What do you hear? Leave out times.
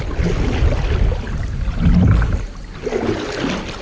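Kayak paddling on a river: the paddle blades splash into the water and water swishes along the hull, rising and falling in uneven surges.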